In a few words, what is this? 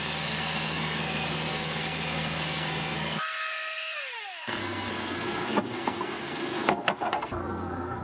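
sawmill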